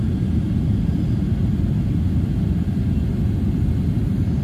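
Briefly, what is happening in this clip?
Steady low roar of jet engines and airflow heard inside the cabin of a Southwest Airlines Boeing 737 on descent, from a window seat over the wing.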